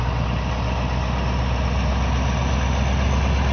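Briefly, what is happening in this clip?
Diesel locomotive engine running under load as it pulls a passenger train away from a station, its low drone growing louder as it nears.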